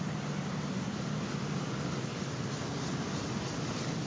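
Many motor scooters running together in dense street traffic: a loud, steady mass of small-engine noise.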